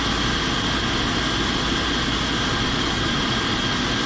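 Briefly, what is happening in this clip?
Steady interior noise of an aircraft in descent, heard inside the flight deck: an even rush of airflow and engine rumble with two steady high-pitched whining tones over it, unchanging throughout.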